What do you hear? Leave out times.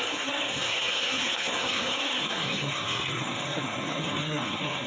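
Raw banana slices frying in a large iron kadai of hot oil.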